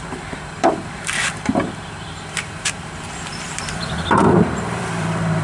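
Light clicks and knocks from a 5-litre metal olive-oil tin being capped and moved off a wooden table, with one louder knock about four and a half seconds in.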